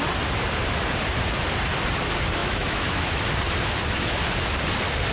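Steady outdoor rushing noise: an even hiss with no distinct events.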